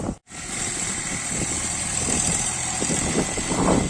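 Tractor diesel engine running, the sound dropping out completely for a moment about half a second in and swelling louder near the end.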